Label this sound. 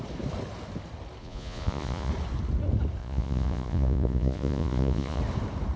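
waves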